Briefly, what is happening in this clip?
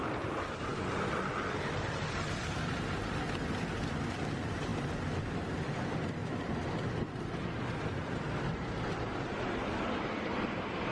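Rotating brushes of a Wesumat soft-touch car wash scrubbing over the wet windshield and side of a car, heard from inside the cabin as a steady, loud, dense rush of noise.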